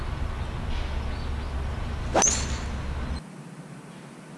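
A golf ball struck by a 2-utility (hybrid) club: one sharp click with a brief high metallic ring, about two and a half seconds in. Faint background rumble cuts off about a second later.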